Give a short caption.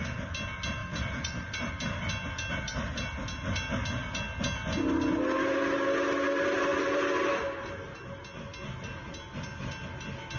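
A grade-crossing warning bell rings steadily as the 2-6-6-2 Mallet steam locomotive WMSR 1309 approaches.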